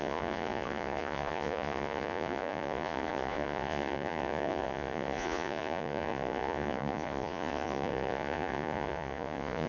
Glass Tubes on the Peipsi shore: Estonia
Estonia